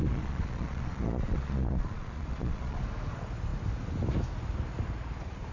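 Wind buffeting a phone microphone that has no windscreen: a heavy, uneven low rumble that flares in gusts, loudest about a second in.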